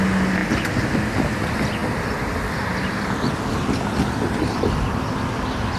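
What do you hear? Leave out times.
Cars driving across a railroad crossing one after another: tyre and engine noise.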